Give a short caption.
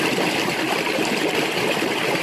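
Shallow rocky stream running over stones, a steady, even rush of water.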